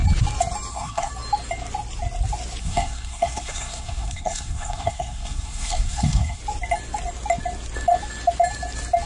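Bells on a grazing flock clinking irregularly at a steady pitch, with a low rumble now and then.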